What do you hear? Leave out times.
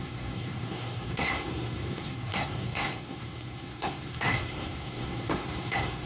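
Bitter gourd slices sizzling in oil in a kadai while a steel spoon stirs them. The spoon clinks and scrapes against the pan in a quick run of strikes over the first two-thirds.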